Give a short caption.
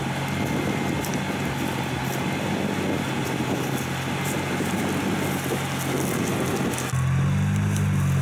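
Engine of a modified Suzuki Samurai off-roader running under load as it climbs a steep slope on its winch cable.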